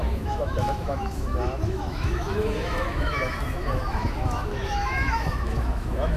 cologne, ehrenfeld, wißmannstr, playground
soundmap d: social ambiences/ listen to the people - in & outdoor nearfield recordings
19 June 2009, ~13:00